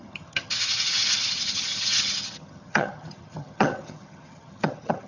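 Furikake shaken out of a plastic packet into a glass bowl of rice: a bright rustling hiss lasting about two seconds. Four short knocks follow in the second half.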